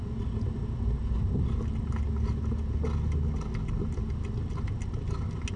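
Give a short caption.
Calico mother cat eating wet food from a stainless steel bowl.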